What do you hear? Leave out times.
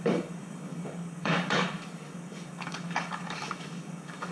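A plate knocking down onto a glass-ceramic cooktop: a sharp knock.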